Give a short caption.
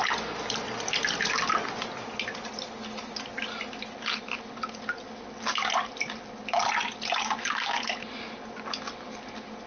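Thin stream of tap water running into a stainless steel bowl while hands swish and rub pieces of pufferfish skin in the water, with irregular splashes and sloshes.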